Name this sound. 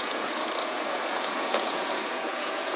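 knife scraping wire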